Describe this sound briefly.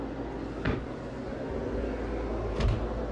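A handful of sharp clicks and knocks over a steady hum.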